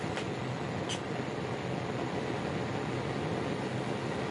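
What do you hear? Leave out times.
Liquid-fuel blow lamp burning with a steady rushing hiss as it heats a radiator part for soldering.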